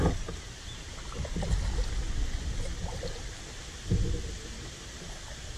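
Kayak paddle strokes in shallow creek water: a few splashes and dull thumps from the paddle and hull over a constant low rumble of moving water.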